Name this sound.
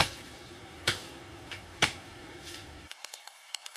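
tree chopping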